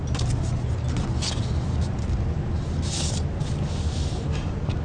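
Paper rustling and crackling as a folded card is opened and handled: a few short crinkles, then a longer rustle about three seconds in, over a low steady room hum.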